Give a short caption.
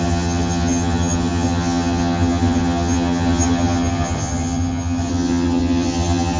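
Caterpillar D6R XL crawler bulldozer's diesel engine running steadily.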